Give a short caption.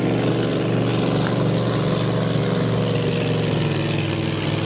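A racing powerboat's engine running at a steady, even pitch with a low rumble.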